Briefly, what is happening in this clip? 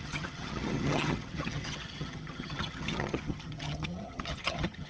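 Small inflatable boat drifting on open sea: water lapping against the hull over a steady low hum, with scattered sharp crinkles as a paper bait wrapper is handled and unfolded.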